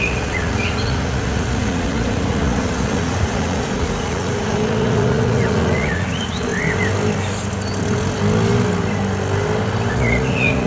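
A motor engine runs with a steady hum that wavers slightly in pitch. Birds chirp briefly near the start, around the middle and again late on.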